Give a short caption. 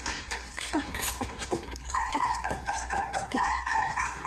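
Newborn XL American Bully puppies whimpering and squeaking in short, wavering cries.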